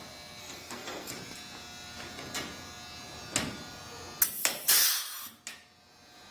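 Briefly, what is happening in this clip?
Power rivet gun setting pop rivets in a plastic race-car body panel: a steady buzz.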